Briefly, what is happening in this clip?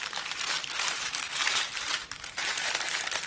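Thin clear plastic bags crinkling and crackling steadily as hands handle and open them.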